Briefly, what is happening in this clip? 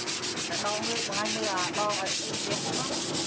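Sandpaper rubbed by hand along a large steel sword blade forged from a chainsaw blade, in quick, even back-and-forth strokes that make a steady rhythmic rasping hiss.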